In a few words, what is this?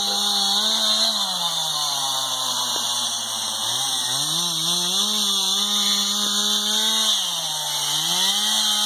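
chainsaw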